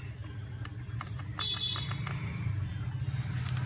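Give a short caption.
Thin metal pry tool scraping and clicking along an Honor 10 Lite's metal mid-frame as old adhesive is cleared off.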